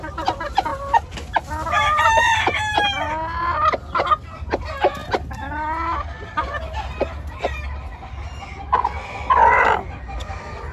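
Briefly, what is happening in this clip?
Gamecock roosters clucking and crowing in a run of short calls.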